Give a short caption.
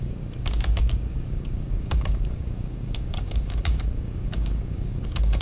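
Computer keyboard typing in short runs of keystrokes separated by pauses, over a low steady hum.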